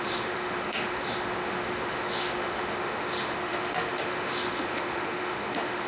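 Scattered light clicks as a Wiseco piston held in a band-type ring compressor is shifted and settled over the engine's cylinder bore, over a steady faint hum.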